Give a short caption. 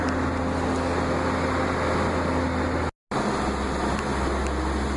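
Steady engine and road noise of a moving vehicle, heard from aboard it, with a constant low drone and a steady hum.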